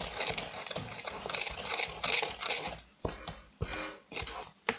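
A metal utensil stirring dry flour mix in a plastic bowl: fast scraping and clicking against the bowl, thinning out to a few separate taps about two and a half seconds in, with a sharper knock near the end.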